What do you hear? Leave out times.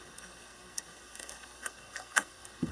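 Small, scattered clicks and taps as a coin-cell CMOS battery is handled and pressed into its holder on a motherboard.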